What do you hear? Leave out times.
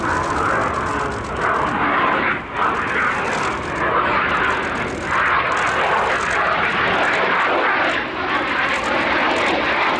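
Aermacchi MB-339 jet trainer's Rolls-Royce Viper turbojet running as the aircraft flies past overhead.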